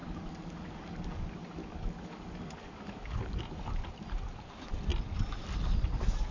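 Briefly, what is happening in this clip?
Wind buffeting the microphone and water lapping at a fishing boat's hull, with scattered small clicks.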